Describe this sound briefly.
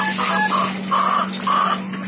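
Domestic hens clucking in a run of short calls, with a few light knocks among them.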